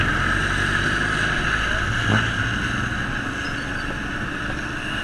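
Steady road noise from riding a bicycle on a wet road: wind on the microphone and the hiss of tyres on wet asphalt, with motor traffic alongside. A light knock about two seconds in.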